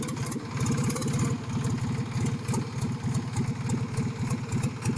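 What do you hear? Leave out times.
Diesel engine of a TAFE tractor running steadily as it pushes soil with a front-mounted dozing blade.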